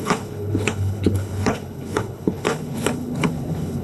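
A Cuisinart kitchen knife chopping through a crumbly block of solidified paint. Its blade taps sharply on the hard surface beneath in a string of about nine uneven strokes.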